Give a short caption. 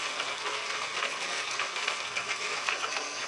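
Metal-turning lathe running steadily with a gear whine and a light chatter, spinning a brass piston on a mandrel.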